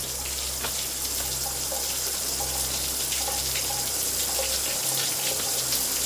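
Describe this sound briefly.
Steady hiss of water running.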